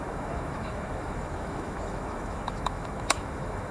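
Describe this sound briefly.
Boeing 747-400F's four jet engines heard from a distance on final approach to land, a steady low rumble that eases slightly as the aircraft descends away.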